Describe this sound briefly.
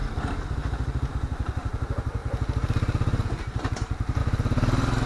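1999 Arctic Cat 300 4x4 ATV's single-cylinder four-stroke engine running on a ride, the engine note rising and falling as it speeds up and eases off, with road rattle from the machine.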